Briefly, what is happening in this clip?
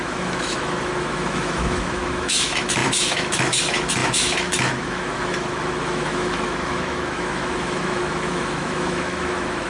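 Filter press running with a steady machine hum.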